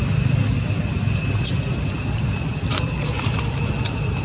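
Outdoor ambience: a steady low rumble under a steady high-pitched drone, with a few faint short chirps and clicks, one chirp about one and a half seconds in.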